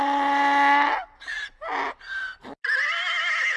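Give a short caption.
A run of animal calls. First a cat's wavering meow.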